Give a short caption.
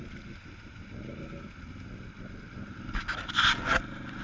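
ATV engine revving up and falling back again and again as the quad churns slowly through deep mud.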